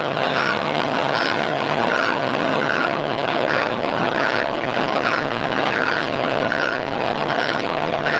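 Steady mechanical clattering with a regular beat, an accent about every three-quarters of a second.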